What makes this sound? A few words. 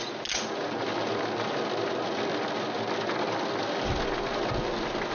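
ambience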